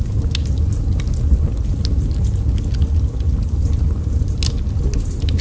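Birch logs burning in a fireplace: irregular sharp crackles and pops over a steady low rumble of the flames, with one louder pop about four and a half seconds in.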